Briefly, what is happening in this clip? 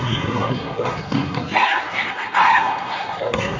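Basketball game in an echoing gym: a ball bouncing on the hardwood floor in short sharp knocks, mixed with players' and onlookers' shouting and talk throughout.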